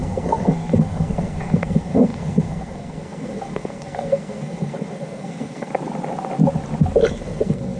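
Underwater audio: a low, dull rumble of the water with irregular sharp clicks and knocks, about one to three a second, as a jerkbait is twitched past bass.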